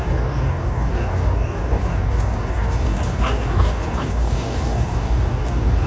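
A puppy's brief, faint whimper near the middle, over a steady low rumble of wind and handling noise from a phone carried at a run.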